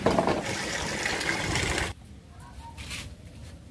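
Water splashing and sloshing in a plastic basin as small bitter eggplants are rinsed by hand. It stops abruptly about two seconds in, leaving a quiet background with a faint tap.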